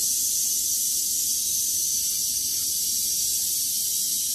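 Western diamondback rattlesnake shaking its tail rattle: a steady, high, unbroken buzz, the snake's defensive warning.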